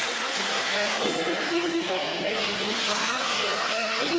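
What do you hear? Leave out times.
Electric RC off-road buggies and truggies racing on a dirt track. Their motors whine, rising and falling in pitch as the cars accelerate and slow, over a steady rush of noise.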